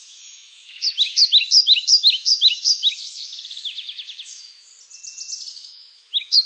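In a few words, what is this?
bird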